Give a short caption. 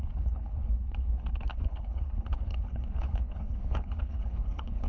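Wind rumbling over a GoPro's microphone as a mountain bike rides fast along a dirt singletrack, with constant rattling and clicking from the bike and its tyres on loose stones and dirt.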